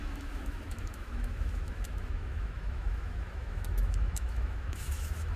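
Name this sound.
food pouch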